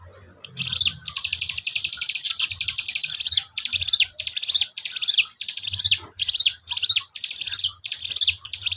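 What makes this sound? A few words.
songbird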